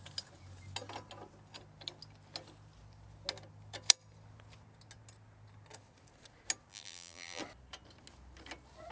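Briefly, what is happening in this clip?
Scattered metal clinks and clicks of steel pins, clevises and hitch arms being handled and fitted by hand on a John Deere 1025R's three-point hitch.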